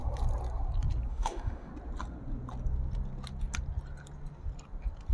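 Close-miked crunchy chewing and biting of raw vegetables, with crisp crunches about once a second. A low steady rumble runs underneath.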